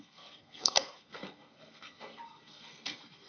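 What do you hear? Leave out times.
Spring-loaded desoldering pump clicking as it is fired and cocked to suck molten solder off circuit-board joints.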